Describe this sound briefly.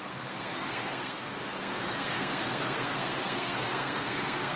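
R142 subway train idling at the platform with its doors open.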